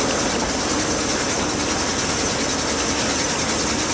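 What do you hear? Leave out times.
Class 03 diesel shunter's Gardner eight-cylinder engine running steadily, heard close up from the locomotive's outside running board as it rolls slowly along the track.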